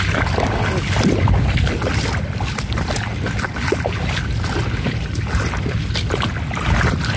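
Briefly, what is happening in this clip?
Footsteps splashing and sloshing through shallow floodwater, in irregular steps, with wind rumbling on the microphone.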